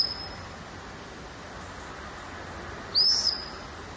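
A high whistle blown in short, loud blasts, one at the very start and another about three seconds in, each a near-steady shrill tone about half a second long. It has the sound of a dog-training whistle.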